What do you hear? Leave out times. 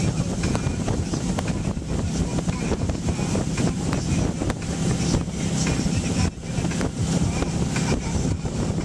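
Tow boat's engine running steadily at speed, with wind buffeting the microphone and the rush of the churning wake.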